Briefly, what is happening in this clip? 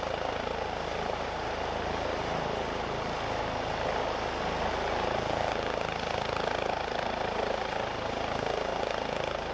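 Airbus H135 P3 helicopter's twin Pratt & Whitney PW206B3 turboshaft engines and main rotor running steadily while it sits on the ground, rotor turning.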